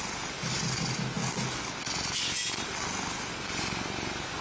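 Ginger-and-white domestic cat purring, a low pulsing rumble that is strongest in the first couple of seconds and then fades to a softer purr.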